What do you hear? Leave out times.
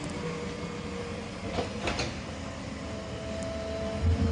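A JCB 3DX backhoe loader's diesel engine running under digging load, with a steady whine that comes and goes. There are a few knocks.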